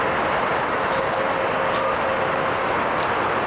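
Steady hiss of distant city traffic at night, with a faint steady hum running through it.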